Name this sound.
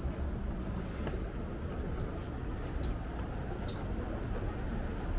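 metallic squeal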